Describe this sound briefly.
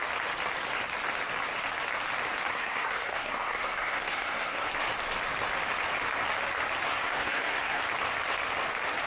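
Audience applauding, many hands clapping in a steady, unbroken round.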